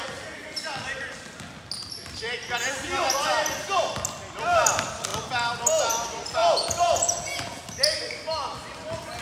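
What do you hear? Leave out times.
A basketball being dribbled on a hardwood gym floor during a youth game.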